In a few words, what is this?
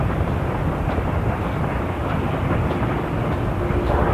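steam train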